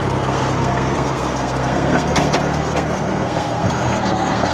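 Engine of a 6x6 military cargo truck running steadily at low speed, with a few faint knocks.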